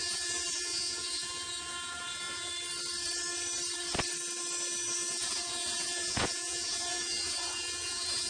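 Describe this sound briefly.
Stone CNC router spindle running steadily under load while carving a rotary stone column, a constant multi-toned whine with hiss from the coolant spray and a few sharp clicks.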